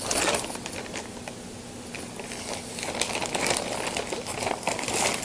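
Clear plastic bag crinkling and rustling as a hand rummages through the costume jewelry inside it. The crackling grows busier about two-thirds of the way through.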